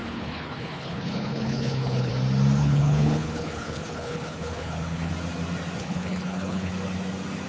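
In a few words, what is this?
truck engine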